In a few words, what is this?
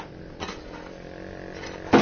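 hoe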